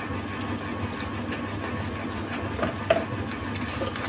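Steady low hum, with a few small clicks and taps from people eating with their hands at a table. One click stands out about three seconds in.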